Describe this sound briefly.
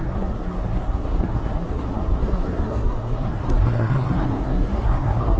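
Car cabin road and engine noise while driving at speed.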